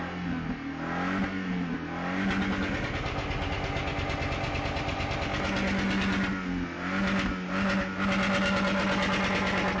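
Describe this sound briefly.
Pickup truck engine revved hard in neutral.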